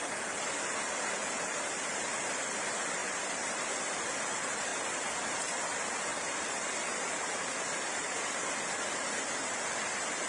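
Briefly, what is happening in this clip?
Flowing water rushing steadily, an even unbroken wash of noise.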